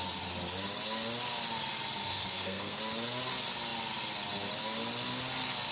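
Two-stroke moped engine running loud, its speed wavering up and down about once a second rather than holding steady. The owner says the carburettor is badly worn and needs replacing.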